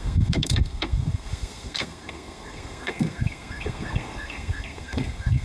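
Handling noise in a small fishing boat: a few sharp clicks and dull knocks, then single clicks. A quick run of about eight short squeaky chirps follows over roughly two seconds.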